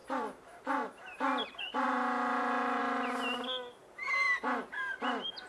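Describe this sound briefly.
African penguins braying.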